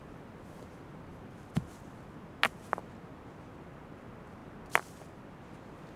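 Four sharp knocks of hard objects being handled, the first with a dull thud, two close together about a second later and one more a couple of seconds after, over a steady background hiss.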